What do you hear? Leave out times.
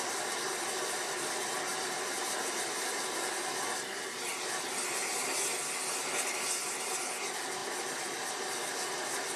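Gas-fired melting furnace burner running with a steady, loud rushing noise while melting sterling silver.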